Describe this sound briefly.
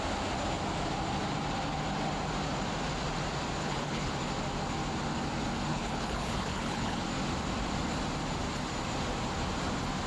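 Diesel engines running steadily in a ship's engine room: a loud, constant machinery drone with a steady low hum.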